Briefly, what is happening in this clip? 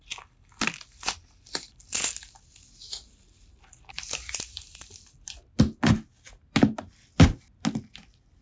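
Wax-coated, slime-soaked melamine sponge crackling and crunching as a crinkle-cut blade slices through its brittle coating and fingers break the pieces apart: an uneven run of crisp cracks, some loud. Recorded through an iPhone's built-in microphone.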